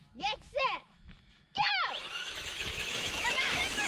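Several Traxxas electric RC trucks take off together from about two seconds in: high motor whine and tyres spraying loose dirt, growing slowly louder.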